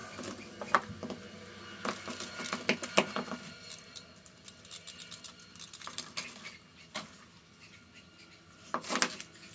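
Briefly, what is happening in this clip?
Galvanized wire mesh (hardware cloth) being handled and cut with tin snips: irregular snips, clicks and metallic rattles of the mesh.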